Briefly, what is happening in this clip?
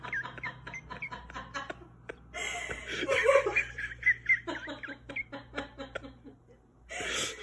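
A person laughing in fits.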